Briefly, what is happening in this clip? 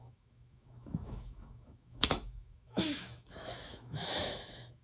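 A woman breathing hard from the effort of sit-ups.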